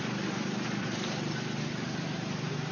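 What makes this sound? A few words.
engine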